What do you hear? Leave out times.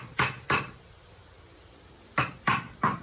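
Mallet driving a chisel into a wooden board: sharp wooden knocks in short runs of two to five strokes.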